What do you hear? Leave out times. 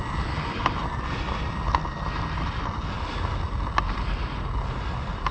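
Electric motor and propeller of an FMS Ranger 1800mm RC plane taxiing away down a runway.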